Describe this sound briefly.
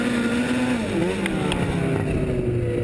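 1997 Polaris RMK 700 snowmobile's two-stroke triple engine running under way. It revs up and drops back several times as the sled is ridden to test its freshly repaired brakes.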